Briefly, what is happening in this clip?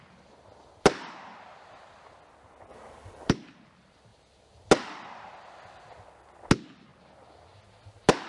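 Boomer 'Burn Out' 10-shot firework cake firing shot after shot.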